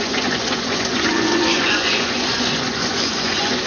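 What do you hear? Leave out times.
Rice and pigeon peas boiling hard in their broth in a large aluminium pot, a steady bubbling hiss.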